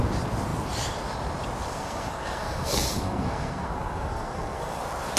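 A golf club striking the ball on a short chip shot, a single short click near the end, over faint low outdoor rumble.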